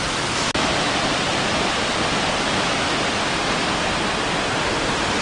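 Waterfall cascading down rock steps: a steady, loud rush of water, broken once by a split-second gap a little under half a second in.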